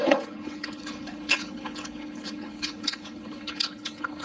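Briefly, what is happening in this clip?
Close-up wet eating sounds of braised pork trotter and greens: chewing, sucking and lip-smacking, with many small irregular wet clicks. A steady low hum runs underneath.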